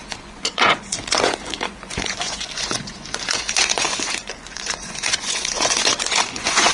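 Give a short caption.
Clear plastic shrink-wrap being cut, torn and peeled off a cardboard phone box, with crinkling and crackling.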